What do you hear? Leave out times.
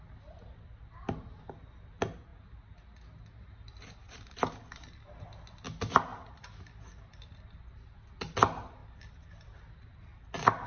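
Cleaver chopping a peeled onion on a wooden cutting board.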